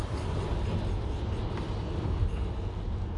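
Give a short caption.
Steady low rumble of a car's engine and tyres on a wet motorway, heard from inside the cabin.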